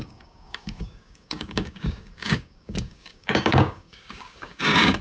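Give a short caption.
Irregular short bursts of metallic clicking and knocking, about six in all, from a ratcheting wrench turning bolts on a twin air compressor and from its metal parts being handled.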